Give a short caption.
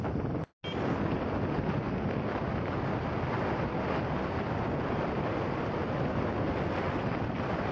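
Heavy wind rushing over the microphone of a camera riding in a moving vehicle on the road, a steady loud roar of wind and road noise.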